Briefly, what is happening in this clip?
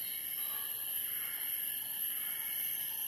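Bornean rainforest morning chorus: insects keep up a steady, high drone at two pitches while birds call now and then.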